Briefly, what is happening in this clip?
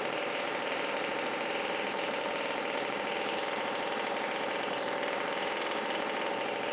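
Miniature water-cooled four-stroke gasoline model engine running steadily at speed.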